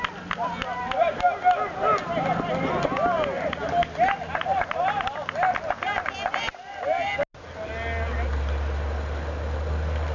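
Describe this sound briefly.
Baseball spectators shouting and calling out over one another, with scattered sharp claps or knocks.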